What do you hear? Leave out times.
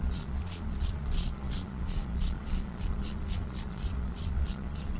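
Gold paint marker tip tapping and scratching on a resin mask's raised details, with many small clicks in quick clusters, over a steady low hum.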